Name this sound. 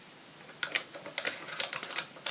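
camera film loading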